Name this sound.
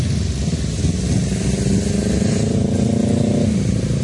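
motorcycle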